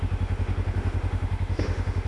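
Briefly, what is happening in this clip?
Kawasaki Ninja 300's parallel-twin engine idling steadily with an even, fast pulse while the bike is stopped.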